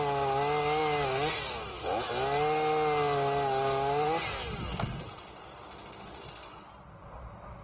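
Chainsaw cutting a tree branch at full throttle, its pitch sagging and recovering as it bites. It eases off briefly about one and a half seconds in, revs through a second cut, then drops away. A sharp crack comes about five seconds in, and after it the sound is much quieter.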